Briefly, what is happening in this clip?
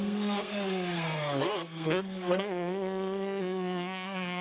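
Dirt bike engine revving hard, its pitch rising and falling with the throttle and gear changes, with a few short breaks.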